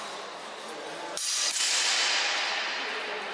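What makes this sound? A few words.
swords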